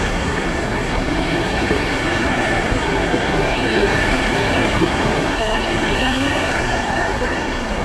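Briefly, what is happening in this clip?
PKP Intercity passenger train pulling out, its carriages rolling away on the rails with a steady rumble.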